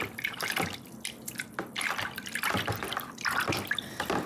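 A hand stirring water in a plastic basin, giving irregular splashes and drips as grated tar soap is dissolved.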